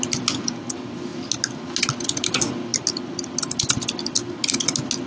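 Typing on a computer keyboard: irregular runs of quick key clicks, bunched into short flurries.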